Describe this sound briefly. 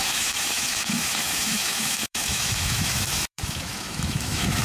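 Hot oil sizzling steadily in a large wok as sliced lemongrass, red chilies and pieces of eel fry in it. The sizzle breaks off for about a dozen brief moments of silence.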